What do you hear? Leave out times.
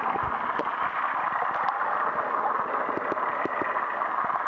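Underwater noise heard through a submerged waterproof camera's microphone: a steady, muffled rushing of seawater, with scattered sharp clicks.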